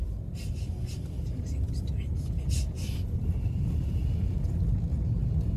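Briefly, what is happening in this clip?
Road and engine rumble inside the cabin of a Volkswagen New Beetle being driven, a steady low rumble.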